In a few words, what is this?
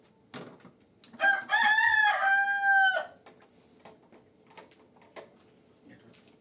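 rooster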